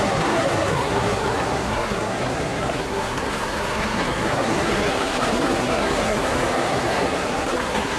San Diego, New Taipei City - Sound of the waves
On the coast, Sound of the waves
Zoom H6 MS mic+ Rode NT4